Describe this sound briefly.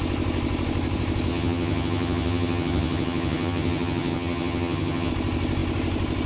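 A boat's engine running steadily at an even speed, with no change in pitch or loudness.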